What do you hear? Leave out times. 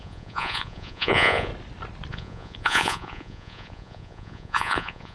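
Spoon stirring a salad of cucumber, tomato and mayonnaise in a small metal bowl.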